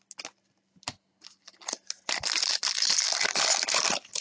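Foil trading-card pack wrapper being torn open and crinkled by hand: a few light clicks and rustles, then about two seconds of dense crinkling about halfway through.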